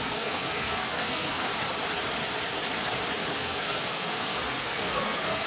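Waterfall pouring off a rock ledge into a plunge pool: a steady rushing splash of falling water.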